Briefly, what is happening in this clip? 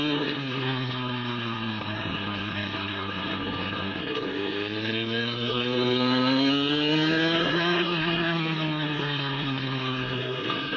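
Motorcycle engine heard on board while lapping a race track, its pitch falling and rising with the throttle through corners.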